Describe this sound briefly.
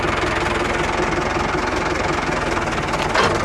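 Renault 652 tractor's diesel engine running steadily.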